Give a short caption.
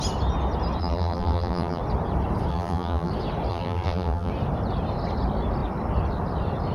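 Outdoor park ambience: a steady low background rumble with a few faint, short bird chirps.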